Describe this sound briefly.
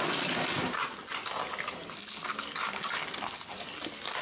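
Miniature pinschers crunching Cheerios off a tile floor: a steady run of small crisp clicks.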